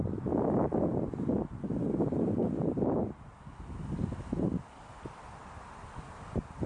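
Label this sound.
wind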